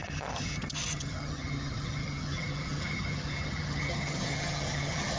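Diesel-electric passenger locomotive, a VIA Rail F40PH-2 with its EMD 16-cylinder prime mover, running as it approaches, a steady low rumble growing louder. A few sharp clicks come in the first second or so.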